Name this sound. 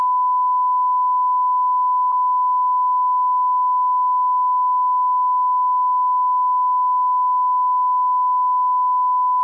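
test tone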